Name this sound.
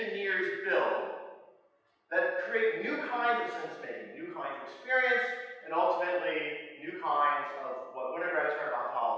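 speech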